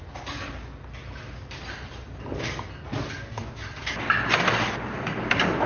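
Rice paddle scraping and scooping cooked rice against the inner pot of a large electric rice cooker as small ceramic bowls are filled, with a few sharper knocks in the second half.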